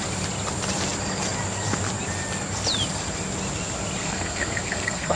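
Outdoor riverside ambience: a steady high insect drone over low background noise, with two short falling whistles about a second and two and a half seconds in and a quick run of faint ticks near the end.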